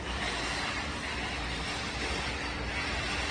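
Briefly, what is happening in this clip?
Steady workshop machinery noise: a dense, continuous din with a low rumble and a faint held hum under it.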